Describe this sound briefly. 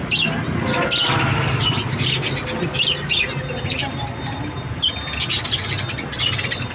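Caged pet birds chirping.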